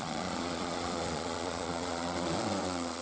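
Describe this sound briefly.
GAZ Sobol 4x4 van's engine labouring through deep mud ruts.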